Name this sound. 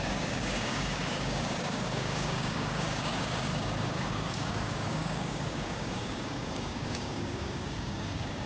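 traffic ambience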